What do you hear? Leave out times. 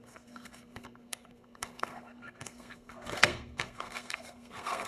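Clear plastic packaging and a paper instruction leaflet being handled and unfolded: irregular crinkling and rustling.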